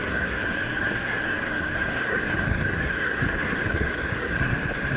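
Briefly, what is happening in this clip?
Kart engine running at speed on track, heard through an onboard camera's microphone along with wind and road noise, with a steady high whine.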